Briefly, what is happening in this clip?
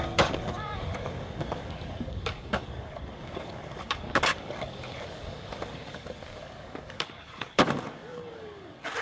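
Skateboard wheels rolling on concrete, broken many times by sharp pops and clacks of the board snapping and landing.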